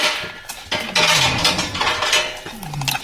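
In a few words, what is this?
chain hoist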